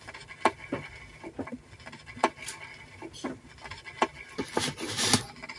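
Vinyl record surface noise from a spoken-word LP: the stylus riding a silent stretch of groove, giving irregular crackles and pops over a low steady hum, with a louder scratchy rustle about five seconds in.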